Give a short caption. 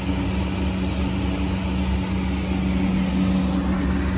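Room air cooler's fan motor running with a steady hum.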